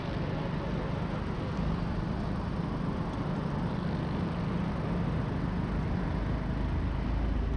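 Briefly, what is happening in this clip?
Dense city road traffic: a steady rumble of engines and tyres.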